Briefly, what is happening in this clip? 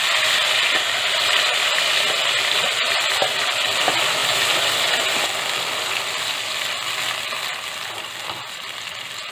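Wet ginger, chilli and tomato paste sizzling in hot oil with cumin seeds and curry leaves in a kadhai, stirred with a wooden spatula.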